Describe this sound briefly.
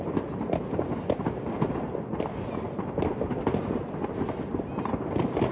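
Fireworks going off in a dense, unbroken barrage: many overlapping bangs and crackles.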